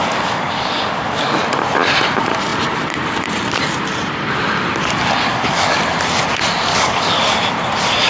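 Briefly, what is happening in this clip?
Steady outdoor hiss with many scattered clicks and knocks from a handheld camera being moved about.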